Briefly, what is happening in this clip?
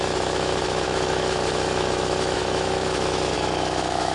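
Peugeot Speedfight scooter's two-stroke engine, built up to 70cc, idling steadily without revving.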